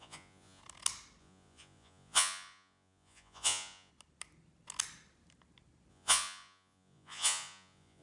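Action of an H&K P7 M13 pistol being worked by hand, its squeeze-cocker and trigger clicking. Six sharp metallic snaps come about one every 1.3 seconds, each with a brief ring, and several are led by a faint click.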